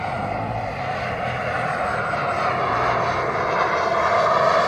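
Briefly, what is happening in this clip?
Twin model jet turbines of an RC F-22 Raptor in flight: a steady jet rush and whine that grows steadily louder as the model flies closer.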